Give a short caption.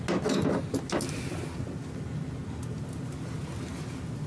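Pearls and beads sewn on a heavy overskirt clicking and clinking against each other as the skirt is handled and fastened at the waist. There are a few scattered clicks.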